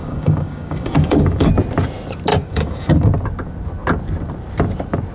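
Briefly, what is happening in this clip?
Plastic trim stick and belt molding puller prying and working a tight-fitting window belt molding along the door sill of a 2015 Jeep Grand Cherokee.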